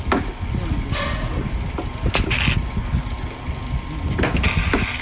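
Light metal knocks and clinks from handling a rebar welding clamp and a curved sheet-metal piece on vertical steel bars, over a steady low rumble, with a short hiss about halfway through and a longer one near the end.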